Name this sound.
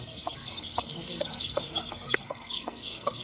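chicken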